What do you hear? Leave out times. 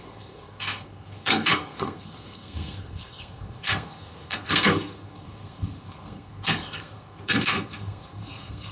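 Spoke key turning the spoke nipples of a rear bicycle wheel, a full turn each on the non-drive side to build up spoke tension.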